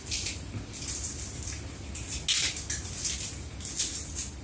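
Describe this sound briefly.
Packaging of a small accessory (a converter) being handled and opened, rustling and crinkling in short bursts.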